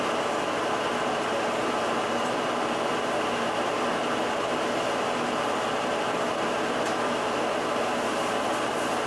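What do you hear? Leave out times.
Inside an Isuzu Erga Hybrid city bus as it slows to a stop.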